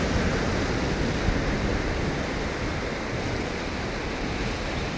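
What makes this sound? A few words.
ocean waves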